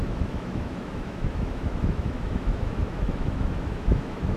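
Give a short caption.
Low, uneven rumbling noise on the microphone, like air buffeting it, with no speech over it.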